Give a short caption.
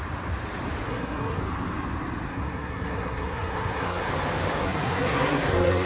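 Road traffic: a steady hum of cars.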